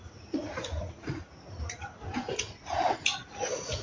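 Eating sounds picked up close: irregular soft mouth clicks and smacks of chewing as rice and curry are eaten with the fingers.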